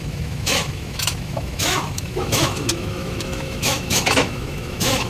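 Steady low engine rumble, with short sharp hisses about once a second at irregular intervals.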